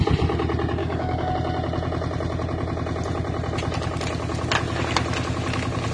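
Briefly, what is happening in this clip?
Engine of a forest cable crane (skyline yarder) running steadily while it hauls a suspended tree along the overhead cable.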